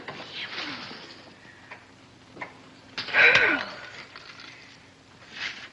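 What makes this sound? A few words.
woman's gasp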